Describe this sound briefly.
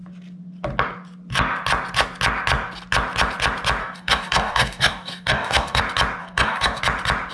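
Chef's knife chopping garlic, chili and lemongrass on a wooden cutting board. It starts with a few separate chops.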